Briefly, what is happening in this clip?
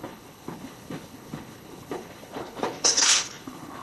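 Screwdriver working screws out of an IBM pSeries server's sheet-metal chassis: scattered small metallic clicks and scrapes.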